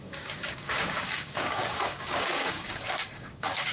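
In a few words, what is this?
cloth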